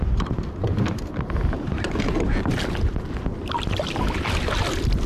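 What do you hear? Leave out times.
Water splashing and knocking as a perch is drawn alongside a kayak and scooped out in a landing net.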